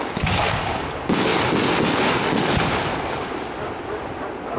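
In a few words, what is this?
fireworks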